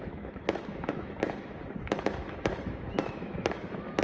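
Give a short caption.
Fireworks going off continuously, near and distant: a steady stream of sharp bangs and crackles from bursting aerial shells.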